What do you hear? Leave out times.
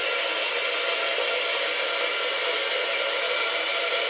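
Fluidmaster 400A fill valve refilling a toilet tank after a flush: a steady hiss of water running through the valve into the tank.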